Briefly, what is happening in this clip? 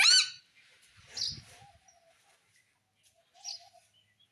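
Indian ringneck parakeet calling.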